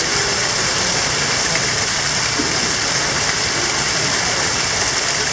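Greenhouse waterfall cascading down a stone wall into a pool: a steady, even rush of falling water.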